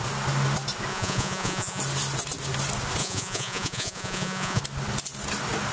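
Metal clinking and scraping as worn brake shoes and their return springs are pulled off a Mitsubishi L300's drum-brake backing plate. This comes with short clicks, over steady loud background noise and a low hum that comes and goes.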